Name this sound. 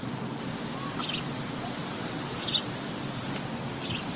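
bird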